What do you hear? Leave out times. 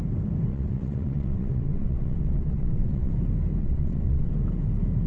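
Truck cab noise while driving: a steady low engine and road rumble with a few scattered knocks and rattles.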